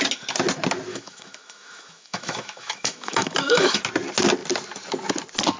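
Rustling, scraping and knocking of a phone being handled and propped up close to its own microphone. It comes in two bouts with a lull of about a second between them, and there are several sharp knocks in the second bout.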